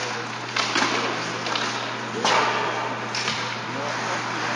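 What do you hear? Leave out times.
Ice hockey play on an indoor rink.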